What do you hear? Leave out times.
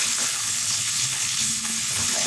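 Chopped onions sizzling as they hit hot oil in a metal kadai, with a couple of short scrapes of a slotted metal ladle stirring them.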